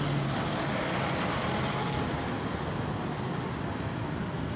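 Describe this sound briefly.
Road traffic passing.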